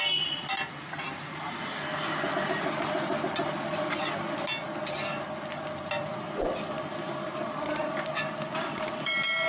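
Metal spatula scraping and clanking on a large flat griddle (tawa) as bread slices are turned, over a steady sizzle of the bread toasting on the hot plate. A few of the strikes ring briefly, most clearly near the end.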